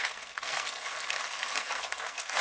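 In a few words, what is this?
tissue paper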